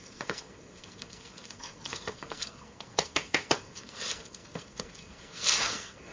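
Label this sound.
hands patting meat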